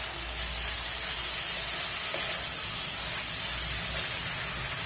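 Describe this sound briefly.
Spinach, potatoes and onions sizzling in oil in a kadhai as a spatula stirs them: a steady, even hiss.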